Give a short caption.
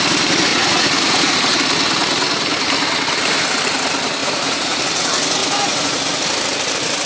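Antique Harley-Davidson motorcycle engines running, with crowd chatter.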